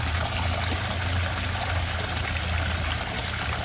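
Water pouring and trickling steadily into a garden pond from a wooden paddle wheel water feature, with a low steady hum underneath.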